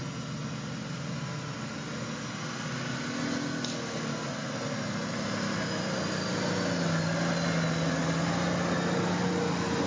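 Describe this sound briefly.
Engine of a Suzuki Samurai off-road 4x4 working under load as it climbs a rough forest trail.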